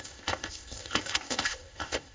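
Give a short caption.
Car keys jangling and clicking as the ignition key of a Fiat 850 Sport Spider is put in and turned to on: a string of separate clicks and rattles.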